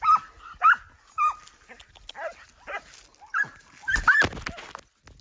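Dog barking in a string of short, high barks, about one to two a second.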